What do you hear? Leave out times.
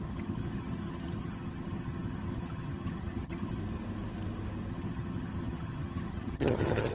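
Fish patties shallow-frying in hot oil in a pan: a steady sizzle with small crackles and pops.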